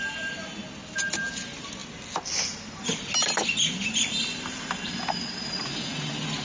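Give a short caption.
A knife blade knocks several times on a wooden cutting board as guava is sliced, over a steady low street-traffic rumble. Later a few short high beeps come through the traffic.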